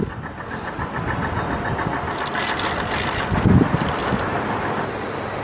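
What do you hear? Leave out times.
A steady faint hum like a distant engine, with a few scattered clicks and knocks.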